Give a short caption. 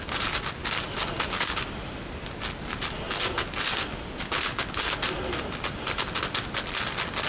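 MoYu AoFu WRM 7x7 plastic speedcube being turned quickly by hand: a fast, irregular run of light clicks and clacks as its layers snap round, with a few louder clacks between.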